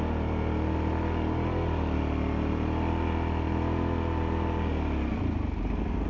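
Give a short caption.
Kawasaki Brute Force 750 ATV's V-twin engine running under way through the snow.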